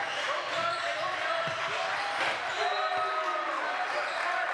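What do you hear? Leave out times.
Basketball bouncing on a hardwood gym floor amid many overlapping, unintelligible voices of players and spectators, echoing in a large hall.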